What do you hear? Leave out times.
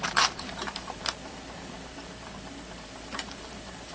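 Plastic crinkling as small bolts, washers and bagged parts are handled with gloved hands, with a few light clicks.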